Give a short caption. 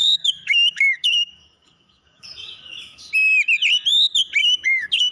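Oriental magpie-robin (kacer) singing.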